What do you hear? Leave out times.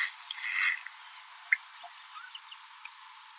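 Twittering and buzzy zeh-zeh-zeh calls of southern masked weavers and white-winged widowbirds at a shared colony nest, coming in several chattering bursts over a steady, high, fast-pulsing buzz.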